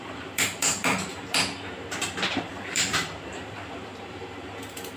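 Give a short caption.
Sharp clicks and knocks of hands handling food pieces and kitchen items on a plastic plate and a stone counter, in a few short clusters, over a steady background hiss.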